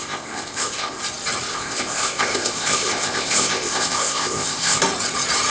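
A spoon stirring sugar into boiling water in a stainless steel saucepan: a steady swishing scrape with a few light clinks against the pan as the sugar dissolves.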